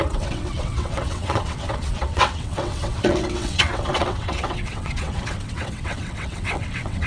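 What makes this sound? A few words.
knife scraping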